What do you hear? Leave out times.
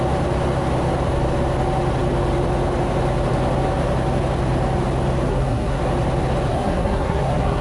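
Steady cab-interior noise of a semi-truck cruising at highway speed: a continuous low engine drone with a few steady held tones over road and tyre noise.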